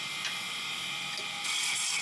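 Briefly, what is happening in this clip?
A lathe tool cutting into wood spinning on a wood lathe at about 1400 rpm.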